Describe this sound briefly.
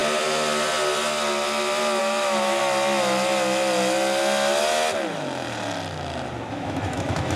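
Pulling truck's race engine at full throttle on a pull.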